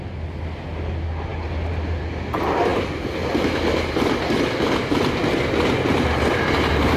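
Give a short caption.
A train passing on the rails.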